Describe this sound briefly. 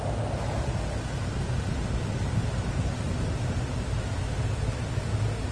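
Automatic gantry car wash's air-dryer blowers running steadily, a constant rushing noise with a deep hum underneath.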